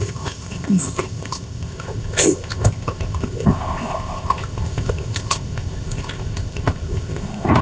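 Soft scattered clicks and smacks, the loudest about two seconds in and again near the end, over a faint high steady tone that fades out about half a second in.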